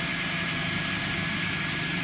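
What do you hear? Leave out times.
Double-blade sliding-table log saw running steadily as a log is fed through its circular blades: a constant motor hum with a thin, steady high whine over it.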